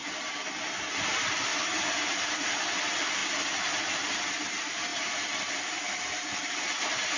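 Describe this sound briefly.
Band sawmill running, its steel band blade sawing through a mahogany log.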